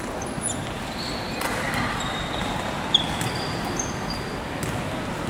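Indoor volleyball practice: a volleyball being hit and bouncing on the court, with a few short shoe squeaks on the sport-tile floor, over a steady hall din.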